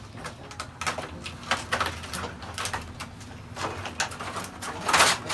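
Plastic toy vehicles and a plastic-windowed cardboard toy box being handled: a run of small clicks and knocks, with a louder rustle of the packaging about five seconds in.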